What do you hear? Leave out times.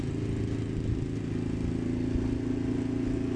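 Vintage Ariens Sno-Thro snowblower's 5-horsepower Tecumseh Snow King engine running steadily under load while the machine throws snow.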